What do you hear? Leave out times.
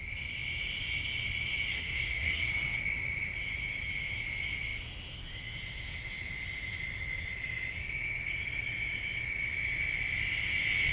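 Night insects trilling steadily in a high, continuous chorus, the level jumping up and down abruptly several times.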